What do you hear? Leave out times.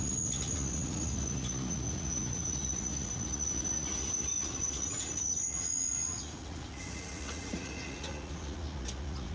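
Diesel locomotive's engine running steadily, heard from inside the cab.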